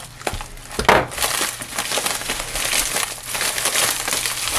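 A padded mailer being torn open by hand, with two sharp rips about a second apart. Then plastic wrapping crinkles and rustles steadily as the contents are pulled out.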